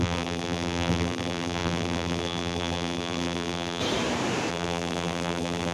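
Heavy monsoon rain falling: a steady, even hiss with no breaks.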